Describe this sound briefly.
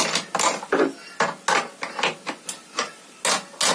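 Combination wrench clinking on the guide-bar nut of a Stihl MS 170 chainsaw as the nut is turned in short strokes and the wrench refitted, tightening the bar against the chain tension.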